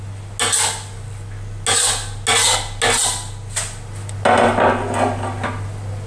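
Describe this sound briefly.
Metal spatula scraping and clanking against a wok as stir-fried rice vermicelli is tossed and turned: about a dozen separate strokes, over a low steady hum.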